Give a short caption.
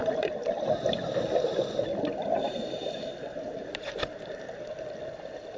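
Scuba regulator exhaust bubbles heard underwater through the camera: a gurgling, bubbling rush that swells and eases with each breath.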